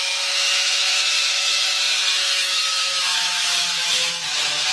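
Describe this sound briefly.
Oscillating multi-tool cutting off a thin wooden shim flush at a drywall seam.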